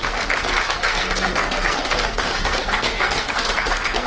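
Audience applauding: a steady patter of many hands clapping, with a few faint voices underneath.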